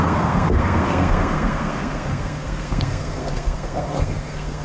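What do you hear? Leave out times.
A vehicle passing.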